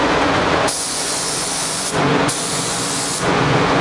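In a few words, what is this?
spray gun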